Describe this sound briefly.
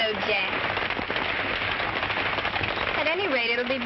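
Horse-drawn stagecoach on the move.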